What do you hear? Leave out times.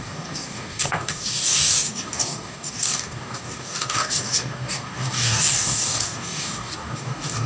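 Satin ribbon rustling and swishing as it is wound around a wicker basket handle, with light handling noise from the basket. It comes in faint, irregular rustles.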